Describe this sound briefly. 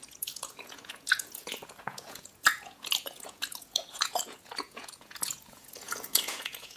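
A person chewing mouthfuls of raw tuna slices, a close, steady stream of sharp mouth clicks and smacks with short pauses between bites.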